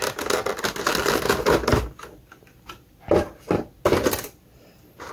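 Stiff clear plastic packaging being pulled off a hard plastic tray: a crackling, crinkling stretch for about two seconds, then a few separate sharp clicks and snaps.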